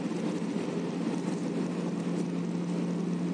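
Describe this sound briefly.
Steady cabin drone of an Airbus A319 in descent, heard inside the cabin beside the wing: jet engine and airflow noise with a constant low hum.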